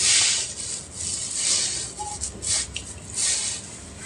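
Soft rustling of hands handling a smartphone, skin rubbing on the phone's body and the tabletop as the grip shifts, in about four short swishes.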